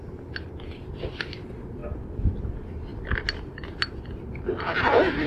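Nylon carry bag holding a folded tennis ball cart being handled and zipped: fabric rustling and scattered small clicks from the zipper pull and the cart's frame, with a denser rasping patch near the end.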